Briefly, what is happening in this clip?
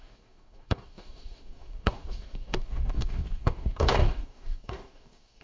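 A basketball bouncing on an asphalt court and sneakers stepping on the pavement, heard as a string of irregular sharp knocks.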